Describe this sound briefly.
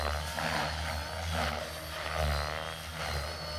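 Align T-Rex 550 radio-controlled helicopter in flight: a steady low rotor drone under a whine that rises and falls in pitch several times as it swoops past.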